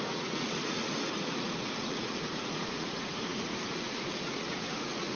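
Waterfall pouring into a rocky pool below, a steady, loud rush of falling water.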